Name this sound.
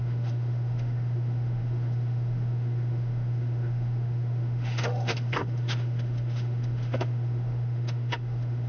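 electrical hum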